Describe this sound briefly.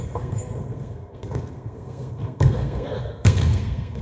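Basketballs bouncing on a hardwood gym floor, a run of irregular thuds, with indistinct voices talking.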